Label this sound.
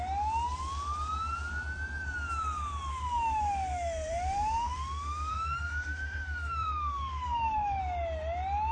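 siren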